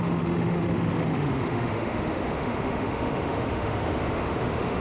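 Motor vehicle engine running close by: a steady hum that fades about one and a half seconds in, over steady street noise.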